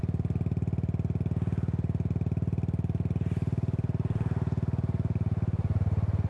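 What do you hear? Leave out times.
Exhaust of a Yamaha SR400's air-cooled single-cylinder engine, running steadily through a Goods tapered-cone slip-on muffler with a low, even note.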